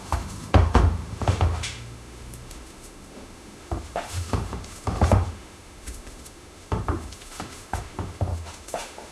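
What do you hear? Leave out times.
Wooden spoon scraping and knocking against a glass bowl while scooping crumbly almond filling, with irregular clicks and a few dull thumps as the filling is dropped and spread on the puff pastry.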